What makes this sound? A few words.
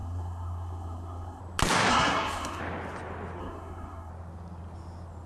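revolver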